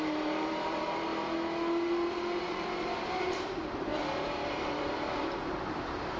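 Car engine and exhaust heard from inside the cabin while driving through a road tunnel, the revs climbing slowly for about three seconds and then holding steady. The sound cuts off suddenly near the end.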